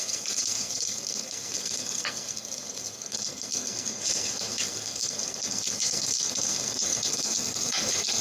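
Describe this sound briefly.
Okra frying in oil in a kadai.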